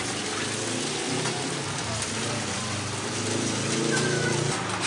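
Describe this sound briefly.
Pad thai noodles frying in a hot wok: a steady sizzle, with the metal spatula striking and scraping the wok several times.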